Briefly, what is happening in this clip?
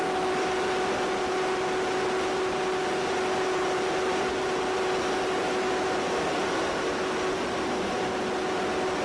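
Large motor-driven centrifugal pump sets running in a pump house: a loud, steady machine drone with a constant humming tone that does not change.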